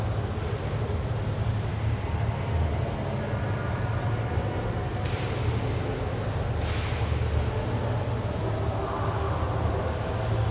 Hepworth Wakefield, West Yorkshire, UK - Hepworth reverberations 2
Another blurred conversation and distant ambient reverb in the Hepworth Wakefield.
(rec. zoom H4n)
6 February, ~16:00